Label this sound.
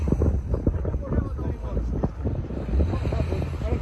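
SUV engine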